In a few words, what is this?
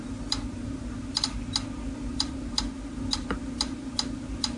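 Geiger counter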